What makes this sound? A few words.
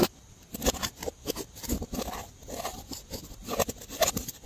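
spatula scraping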